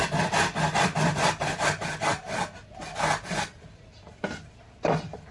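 A hand tool working wood with quick back-and-forth strokes, several a second, for about four seconds. A lull follows with two sharp knocks, the second one the loudest sound.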